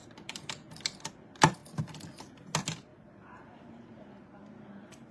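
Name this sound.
tapping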